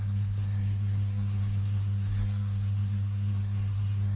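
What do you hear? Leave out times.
Steady low electrical hum, unbroken and unchanging, with a faint thin high whine above it.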